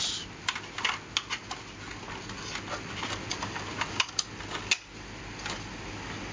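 Irregular light clicks and taps of a plastic 1:18-scale toy armoured vehicle being handled, over a steady low hum.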